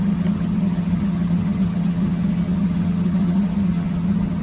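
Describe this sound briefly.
Steady motor hum with one strong low tone, unchanging in pitch and level.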